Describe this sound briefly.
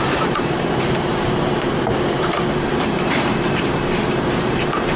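Slotted metal spatula spreading chocolate over a crepe, ticking and clicking against the metal tray a handful of times at irregular moments, over a faint steady hum.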